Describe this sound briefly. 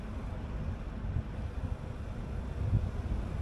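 A car being driven, its engine and road noise making a steady low rumble.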